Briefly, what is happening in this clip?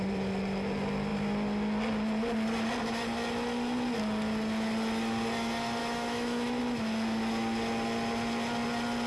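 Onboard sound of a Formula Renault 2.0 car's 2.0-litre four-cylinder engine at high revs on track. The note climbs through each gear and drops at every upshift.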